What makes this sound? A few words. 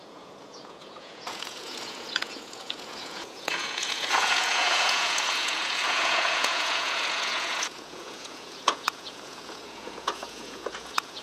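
frying egg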